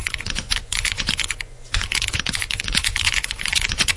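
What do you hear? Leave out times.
Steady fast typing on a Hexgears M3 mechanical keyboard with Kailh fence linear switches, PBT XDA keycaps, a polycarbonate plate and gasket mounting. The keystrokes come as a dense run of clacks broken by a few brief pauses.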